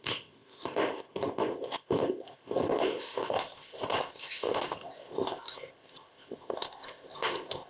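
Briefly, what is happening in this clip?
Crunching and chewing of baked clay pot crumbles and powder in the mouth.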